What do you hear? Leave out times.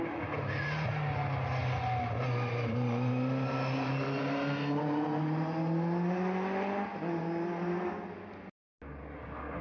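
Competition car engines running hard up a hillclimb course. The engine note climbs with the revs and drops back at each gear change, in two separate runs split by a cut.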